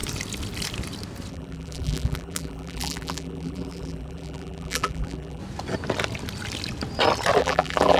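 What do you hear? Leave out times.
Steel ladle stirring sambar in a metal pot: the thick liquid sloshes and the ladle now and then clicks against the pot's side. The stirring comes in bursts.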